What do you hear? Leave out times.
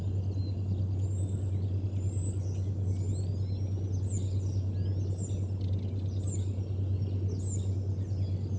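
A bird chirping.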